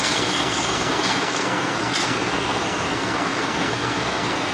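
Steady background noise with no speech, and short rustles of cotton batik cloth being handled and folded, about a quarter second in and again about two seconds in.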